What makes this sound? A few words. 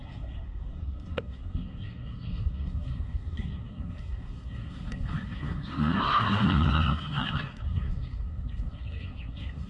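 horse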